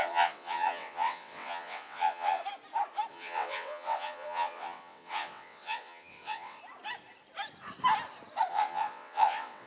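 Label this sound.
dog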